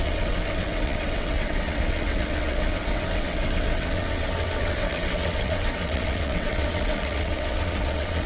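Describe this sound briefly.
Foley Belsaw circular sawmill with a 52-inch blade, driven by a Ford 4000 three-cylinder diesel tractor running steadily, with the blade hissing through a pine cant.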